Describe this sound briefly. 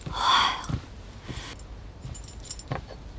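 Light clinking and tapping of herb-preparation tools and dishes on a worktable.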